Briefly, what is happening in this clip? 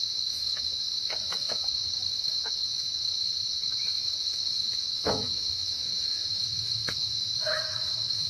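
Crickets singing in a steady, continuous high-pitched chorus, with a few sharp crackles from a wood campfire scattered through it.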